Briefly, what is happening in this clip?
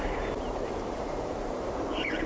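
Outdoor ambience: a steady background hiss and low rumble.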